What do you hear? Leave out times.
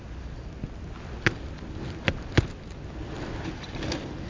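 Pebbles and gravel clicking and scraping as a gloved hand and a small hand tool dig through wet, stony soil.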